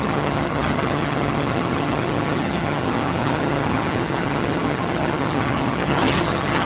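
Case CT 450 skid steer's diesel engine running steadily as the machine drives toward the microphone over dirt, a continuous low drone. A few short clanks near the end.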